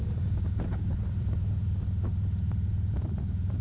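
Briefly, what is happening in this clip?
Cruiser motorcycle engine running steadily at an even cruising speed, heard from the rider's seat, with wind buffeting the microphone in short gusts.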